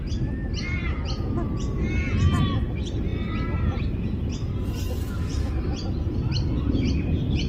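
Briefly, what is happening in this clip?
Birds chirping and calling, with repeated rising-and-falling chirps and rapid short high notes, over a low steady rumble.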